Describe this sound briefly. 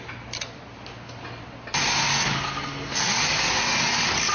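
A couple of light metal clicks from a hand wrench tightening a band on a bomb body.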